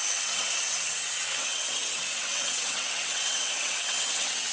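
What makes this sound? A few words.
orbital sander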